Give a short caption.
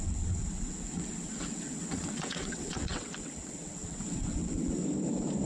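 Crickets chirring as a steady high-pitched drone.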